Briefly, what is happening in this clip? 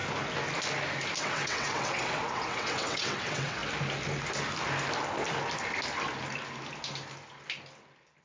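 Tap water running into a bathroom sink and gurgling down the drain.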